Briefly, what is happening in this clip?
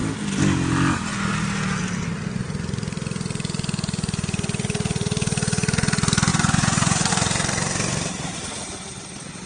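Small mini bike and pit bike engines, an 80cc Monster Moto and a Lifan 110, running and being revved.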